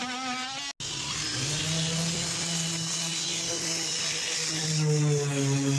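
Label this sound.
power sander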